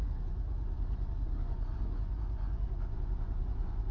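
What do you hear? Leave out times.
A Harley-Davidson Ultra Limited touring motorcycle's V-twin engine running on the move, along with road noise.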